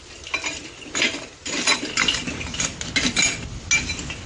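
Metal spatula raking and spreading lit charcoal in the charcoal ring of a Weber Smokey Mountain's bottom bowl: irregular scraping and clinking of coals against metal.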